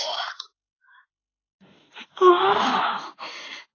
Speech > Solo speech
Sexy Persian female moaning while having sex